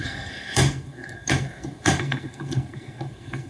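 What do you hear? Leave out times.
Irregular clicks and light knocks of a screwdriver and hands working the screws of a CPU heatsink-fan assembly inside a desktop computer case.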